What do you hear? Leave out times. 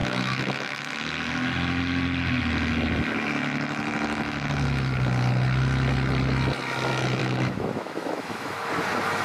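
Heavy diesel engines of earthmoving machines running.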